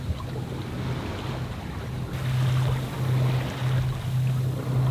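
Sailboat under sail with its engine off: waves and water rushing past the hull, with wind buffeting the microphone and a low hum underneath. It grows louder about two seconds in.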